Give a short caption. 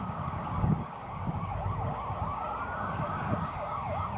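Police car sirens sounding, switching between a slow rising-and-falling wail and a fast yelp.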